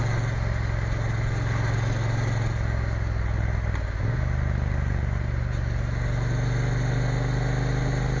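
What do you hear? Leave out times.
Triumph Bonneville T120's parallel-twin engine running steadily under way, its pitch shifting a few times as the throttle changes.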